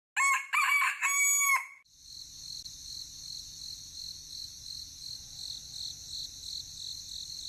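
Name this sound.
rooster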